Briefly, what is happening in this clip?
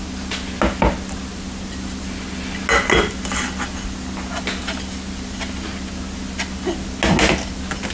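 Aluminium ring mould and ceramic plate clinking and knocking together on a worktop as the plate is set over the mould and the two are turned over to unmould a bavarois. The knocks are short and sharp, several in close pairs, with a steady low hum beneath.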